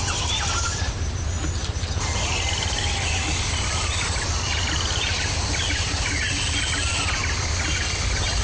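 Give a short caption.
Outdoor ambience of many birds chirping and calling, over a steady high-pitched insect trill and a low steady hum. The background shifts abruptly a few times.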